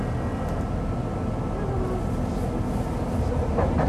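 Tram rolling along forest track: a steady rumble of wheels on rail and running gear, with a few sharper clacks near the end.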